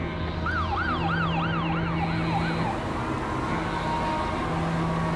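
A siren's fast rising-and-falling wail, about three sweeps a second, from about half a second in until about two and a half seconds in. Under it runs a steady rushing noise and a low hum that switches on and off.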